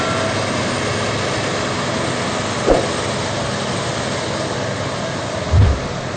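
New Holland self-propelled forage harvester running steadily as it chops maize and blows it into a trailer, with a short tone fading out at the start. A sharp knock comes about two and a half seconds in and a low thump near the end, then the sound cuts off suddenly.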